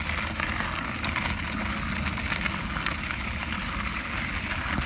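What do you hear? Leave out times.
Canyon Spectral CF full-suspension mountain bike riding a dirt trail: tyres rolling over dirt and rock with a steady low rumble, and the bike rattling and knocking over bumps.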